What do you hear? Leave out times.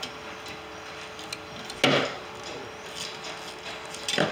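Two sharp knocks.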